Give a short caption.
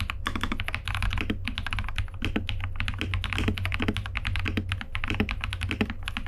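Continuous typing on a Royal Kludge RK84 mechanical keyboard fitted with Akko Radiant Red linear switches: a dense, unbroken run of keystroke clacks.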